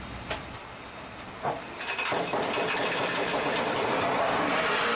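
Loaded side-dump railcar tipping on standard hydraulic cylinders during its dump. A couple of knocks in the first two seconds, then about two seconds in a loud steady rushing noise sets in and keeps on as the car tilts.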